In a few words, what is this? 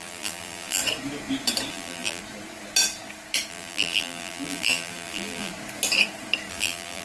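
spoon on plate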